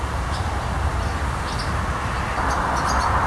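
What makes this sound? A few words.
pouring oil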